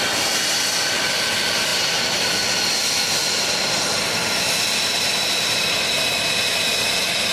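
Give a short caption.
F-35B Lightning II's F135 turbofan engine at taxi power: a high, steady multi-tone whine over a rushing jet noise.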